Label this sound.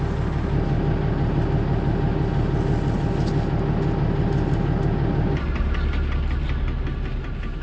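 tractor engine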